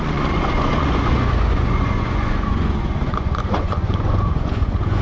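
Motorcycle engine running steadily while being ridden, with road and wind noise; the sound grows a little louder in the first second.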